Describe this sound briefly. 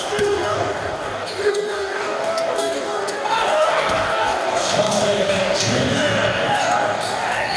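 Live basketball game sound in a gym: a ball bouncing on the hardwood floor among scattered knocks, with voices of players and spectators throughout.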